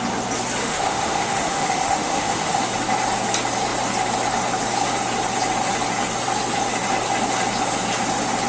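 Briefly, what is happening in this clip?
Aquarium filter running: a steady rush of circulating water with a constant hum.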